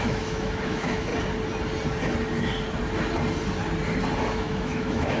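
Indian Railways LHB passenger coaches rolling slowly past, their wheels knocking over rail joints about once a second over a continuous rumble, with a steady hum underneath.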